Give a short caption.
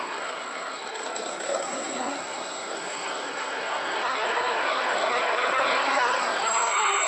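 A car driving through city traffic: steady tyre, road and engine noise, with other vehicles passing close by.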